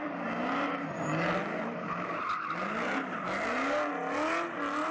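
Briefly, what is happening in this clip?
Camaro Z28's built 383 stroker V8 revving hard while the rear tyres spin and squeal through donuts.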